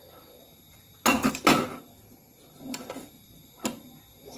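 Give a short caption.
Scattered clicks and knocks of small metal parts being handled as the spring-loaded magnetic thermostat is worked loose from the underside of a rice cooker's heating plate.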